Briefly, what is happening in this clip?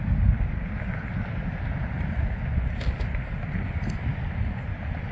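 Strong wind buffeting the microphone: a steady, gusting low rumble, with a few faint clicks.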